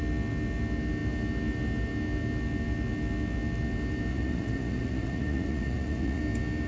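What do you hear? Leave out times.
Boeing 737-800 CFM56-7B turbofan engines running steadily during the climb-out, heard inside the cabin as an even rushing noise with a few steady droning tones.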